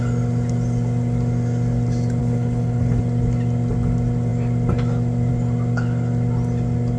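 Hot tub pump motor humming steadily, a constant low electrical drone.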